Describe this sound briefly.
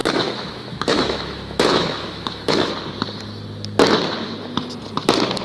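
Professional fireworks barrage.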